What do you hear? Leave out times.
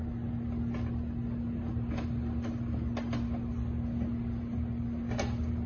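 Robot lawnmower running across the lawn: a steady low machine hum with a few light clicks scattered through it.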